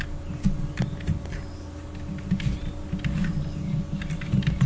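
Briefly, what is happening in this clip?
Typing on a computer keyboard mixed with mouse clicks.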